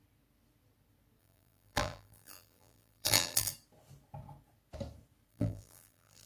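Hands handling pizza dough: a lump of dough set down and pressed on a glass kitchen scale, then lifted and worked on a wooden board. After about two seconds of quiet come a series of soft knocks and thuds with rubbing between them, loudest around the middle, with two more heavy thuds near the end.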